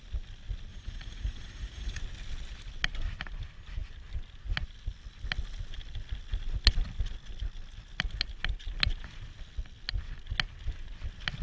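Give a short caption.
Mountain bike ridden fast down a dirt forest trail: a constant low rumble of tyres and wind on the microphone, broken by sharp knocks and rattles from the bike over bumps.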